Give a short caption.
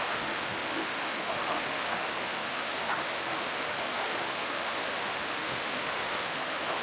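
Flash-flood torrent of muddy water rushing past, a steady loud rush of water.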